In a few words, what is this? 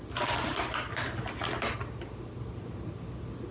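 cat treats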